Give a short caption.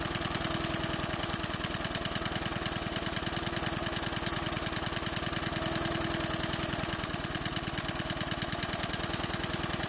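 Briggs & Stratton single-cylinder engine on a Bolens Mulcher push mower running steadily on kerosene after a warm start.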